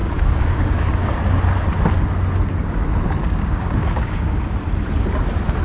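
Steady wind rumbling on the microphone over water lapping at the hull of a small fishing boat, with a faint click once or twice.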